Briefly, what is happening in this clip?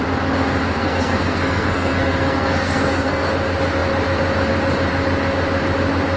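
Pakistan Railways AGE-30 diesel-electric locomotive running at speed, heard from the cab: a steady engine drone with a held humming tone.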